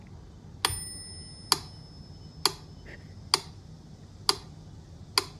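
Sharp metallic ticks, evenly spaced just under a second apart, seven in all. The second tick leaves a thin, high bell-like ring that hangs on for about two seconds.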